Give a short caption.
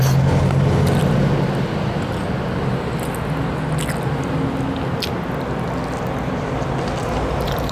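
Close-up eating sounds: biting meat off a piece of chicken adobo and chewing it with rice, with many small wet mouth clicks.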